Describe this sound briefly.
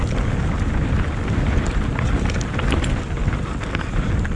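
Mountain bike riding down a dry, rocky singletrack, heard from a helmet-mounted action camera: heavy wind rumble on the microphone over the tyres rolling on dirt and loose stones, with frequent clicks and rattles from the bike.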